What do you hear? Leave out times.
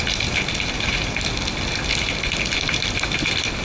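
Underwater ambience heard through a GoPro's waterproof housing: a steady, dense crackling of small clicks and pops, with a few louder clicks now and then.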